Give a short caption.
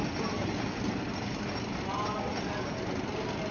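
Roller coaster train rumbling steadily along its wooden track.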